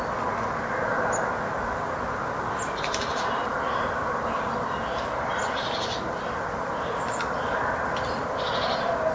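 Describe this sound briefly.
Rural outdoor ambience: birds chirping on and off.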